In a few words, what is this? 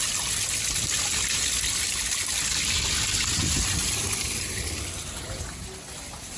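waterfall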